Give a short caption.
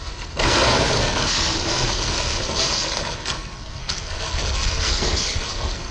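Two rooftop air-conditioning units on a camper trailer smashing into a low bridge's steel crash beam and being torn off.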